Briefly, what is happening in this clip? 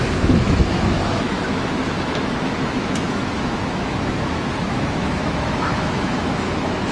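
Suzuki GSX400S Katana's inline-four engine idling steadily through its Yoshimura Cyclone exhaust.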